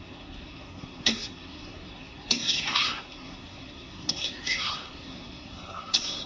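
A spatula stirring and scraping potatoes and peas around a metal kadhai, in four separate scraping strokes.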